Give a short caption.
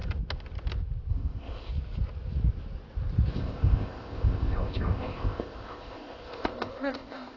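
Honey bees buzzing steadily around an open hive box, over a low rumble of handling.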